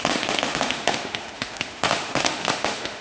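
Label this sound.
fireworks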